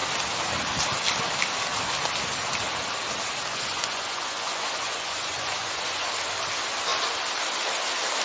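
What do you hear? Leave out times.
Steady rain falling.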